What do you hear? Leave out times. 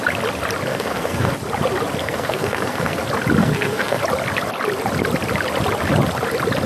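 Water rushing and splashing steadily over a small waterfall, a dense babbling with no break.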